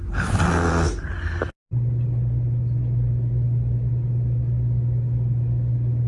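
A brief burst of noise, then after a short break a steady, loud low hum with a rumble beneath it that holds unchanged to the end.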